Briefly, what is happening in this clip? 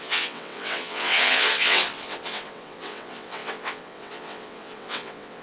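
Inflated latex twisting balloon being handled, rubbing against the hands in several short bursts.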